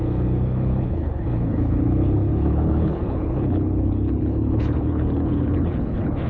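Motorcycle engine running steadily under way, its pitch dipping briefly about a second in and then holding, over a steady hiss of wind and wet road.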